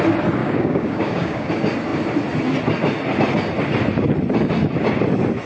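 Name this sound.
freight train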